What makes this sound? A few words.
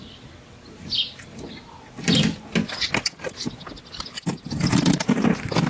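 drill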